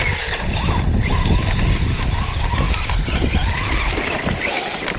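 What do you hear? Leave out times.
Arrma Senton 3S RC truck's electric motor whining as it revs up and down in repeated rising and falling sweeps, over a steady low rumble of wind and tyres in sand.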